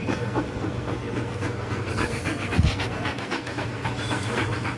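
A dog panting quickly and steadily right up against the microphone, with one short thump a little past halfway.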